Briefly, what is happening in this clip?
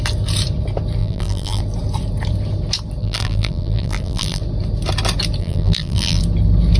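Close-up eating sounds: crunching and chewing, with plastic snack packaging crinkling and tearing, over a steady low hum.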